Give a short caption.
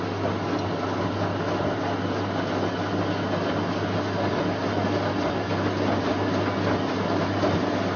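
Hoover A3060 front-loading washing machine doing a distribution drain before its intermediate spin.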